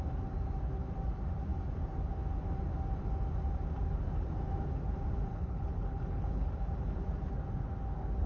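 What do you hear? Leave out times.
Steady road noise heard from inside a vehicle cruising on a highway over wet pavement: a constant low rumble of engine and tyres with a faint steady hum over it.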